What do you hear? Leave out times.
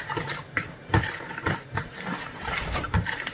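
A hand mixing a runny tandoori marinade of lemon juice, oil and ground spices in a plastic bowl.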